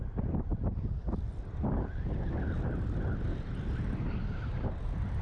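Wind buffeting the microphone, with small bay waves washing against shoreline rocks. The wind comes in gusts in the first second or so, then blows more steadily.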